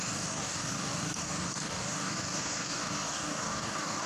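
A motor engine running steadily in the background.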